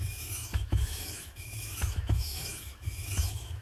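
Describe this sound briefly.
A knife blade stroked back and forth by hand across a KUNQUN white-corundum whetstone, its 1000-grit face.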